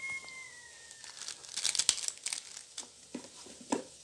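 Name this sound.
plastic sachet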